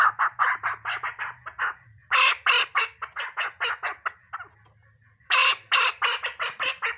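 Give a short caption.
Chukar partridge calling.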